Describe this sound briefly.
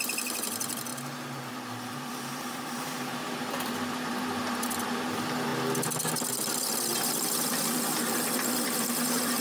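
Metal lathe turning a heavy truck wheel hub while the cutting tool machines the inside of its bore: a steady machine hum under the scraping noise of the cut.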